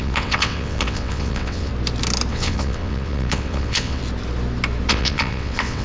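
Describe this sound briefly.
Scattered, irregular small clicks and taps of a hand nut driver working throttle body bolts on a plastic intake manifold, tightened a little at a time by hand, over a steady low hum.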